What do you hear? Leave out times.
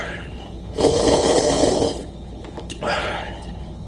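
A man drinking ramen broth straight from the bowl.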